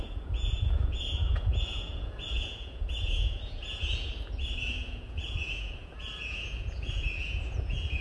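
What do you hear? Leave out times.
A bird calling.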